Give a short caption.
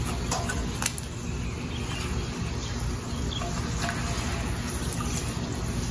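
Potato slices frying in hot oil in a cast iron pot: a steady sizzle and bubbling, with a low rumble underneath and a few light clicks.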